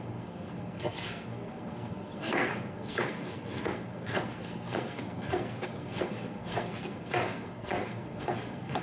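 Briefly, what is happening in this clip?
Kitchen knife chopping green bell pepper on a plastic cutting board.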